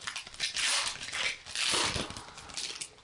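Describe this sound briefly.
Wrapper of a Panini Prizm basketball card pack being torn open and crinkled by hand.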